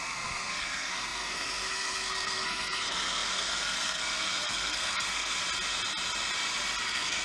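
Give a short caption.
Henry vacuum cleaner running steadily with a constant whine, while an airbrush hisses in several bursts as paint is sprayed.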